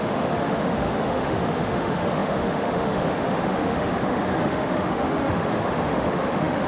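A steady, even rushing noise with no clear pitch, the kind made by moving water or wind. A short higher sound cuts in near the end.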